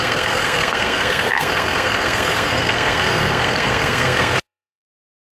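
Steady outdoor background noise with a vehicle-like hum and hiss, and one short, sharp chirp about one and a half seconds in. The noise cuts off abruptly a little before the end, leaving dead silence.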